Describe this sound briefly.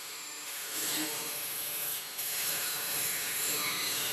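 DeWalt angle grinder with a thin cut-off wheel slicing through the old sheet-steel quarter panel of a 1930 Ford roadster: a steady high motor whine that sags in pitch as the wheel bites into the metal and recovers as the load eases.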